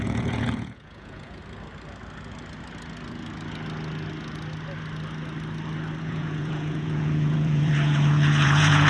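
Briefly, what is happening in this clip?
P-51 Mustang's Merlin V-12 engine idling steadily as it taxis.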